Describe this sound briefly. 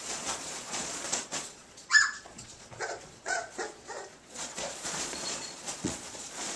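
Four-week-old puppies playing and wrestling with toys: scuffling and quick clicks, with a few short, high whimpers and yips.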